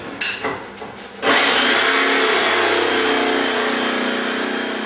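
Handheld electric jigsaw started about one and a half seconds in and cutting through a clamped wooden paddle blank, running steadily. A few light knocks from the saw being set against the board come just before it.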